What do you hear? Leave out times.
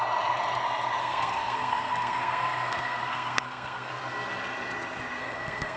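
Model Burlington Zephyr train running on the layout track: a steady whir of motor and wheels with a thin whine, growing quieter as it moves away.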